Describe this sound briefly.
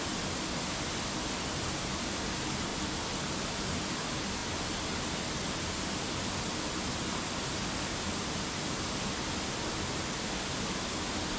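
Steady, even rushing noise that holds at one level without breaks or changes.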